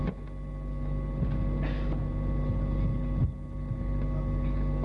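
Steady electrical mains hum and buzz from the sound system, with a few faint knocks.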